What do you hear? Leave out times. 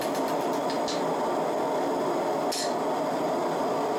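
A faint hiss.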